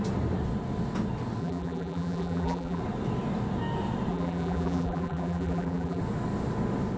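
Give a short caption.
Steady interior noise in the driver's cab of a Keihan 13000 series electric commuter train: an even rumble with a thin steady whine and scattered faint clicks.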